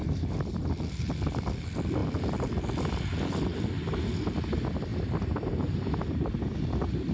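Wind buffeting the microphone in a steady rumble with frequent crackles, over the distant drone of a tractor pulling a roller drill.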